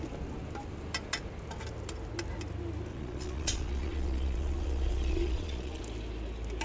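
Parathas frying on a large iron tawa over a wood fire: faint sizzling with a few sharp clicks and clinks from the metal spatula on the griddle, over a low steady hum that grows louder about three seconds in.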